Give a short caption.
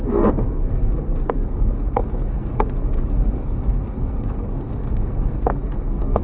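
Steady low rumble of a car's engine and tyres on a wet road, heard from inside the cabin.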